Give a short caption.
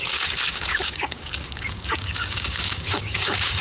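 Several backyard hens pecking black soldier fly larvae off concrete: many quick, sharp taps of beaks on the slab, with a few short clucks.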